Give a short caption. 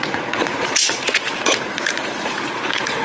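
Irregular clicks and crackles of the camera being handled, over the steady whir of a 1994 Duracraft DB-104 box fan running on low.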